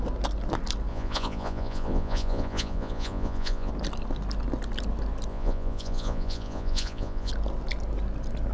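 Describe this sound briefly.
Close-up eating of raw shrimp in chili sauce: wet bites and chewing, with shells being pulled apart and crunched, giving many small sharp clicks and crackles over a steady low hum.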